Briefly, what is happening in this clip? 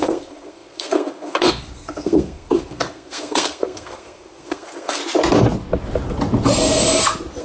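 Workshop clatter of tools and parts being handled.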